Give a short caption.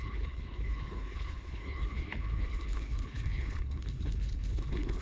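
Mountain bike descending a dirt forest singletrack, heard as heavy wind rumble on the camera's microphone with short rattling knocks from the trail.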